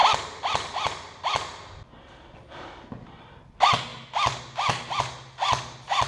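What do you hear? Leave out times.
Airsoft rifle fired in rapid single shots at close range.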